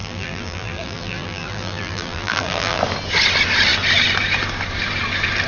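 A single sharp click a little under two and a half seconds in. About half a second later comes the steady rattly whirr of a spinning reel winding in the feeder rig after the fish has come off.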